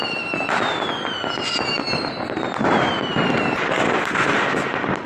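Fireworks and firecrackers going off all around: many sharp bangs and pops, stretches of crackling, and several long whistles that slowly fall in pitch.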